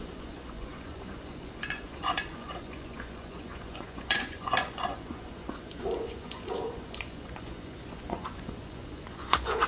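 A chihuahua eating from a stainless steel bowl: chewing and licking, with a metal fork clinking against the bowl in short clusters every few seconds.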